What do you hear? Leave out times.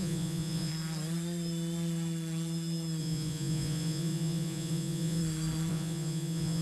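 Flite Test tricopter's three electric motors and propellers giving a steady, loud drone in flight.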